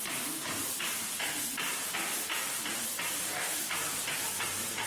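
Drywall pole sander with fine 120-grit sandpaper scraping back and forth over a finished drywall flat seam in quick even strokes, about three a second.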